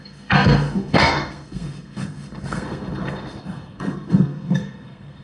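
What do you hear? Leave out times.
Metal clanks and clinks as the rusted screw cap on top of an old hydraulic bottle jack is worked loose with a pipe wrench.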